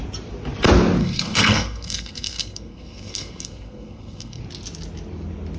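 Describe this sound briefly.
Slime-making handling noises: balloons and plastic piping bags being cut open and squeezed out.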